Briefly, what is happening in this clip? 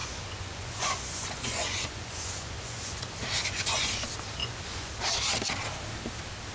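Handling noise from a folded Polaroid SX-70 Alpha 1 camera turned over in the hands: scattered rubbing and light clicks of fingers and the metal-and-leather body.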